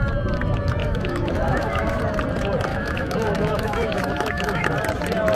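A crowd of fireworks spectators talking and exclaiming over one another just after a shell's burst, with scattered faint crackles.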